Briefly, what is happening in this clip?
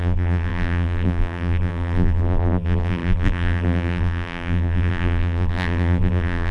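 Wind rushing over a chest-mounted GoPro Hero3's microphone as a bicycle rolls along at speed: a loud, steady rumble with occasional short knocks and rattles.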